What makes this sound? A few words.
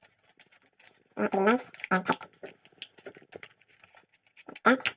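tape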